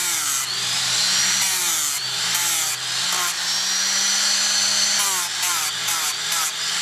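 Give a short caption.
Angle grinder with a sanding disc grinding a wooden axe handle, the wood rasping under the disc.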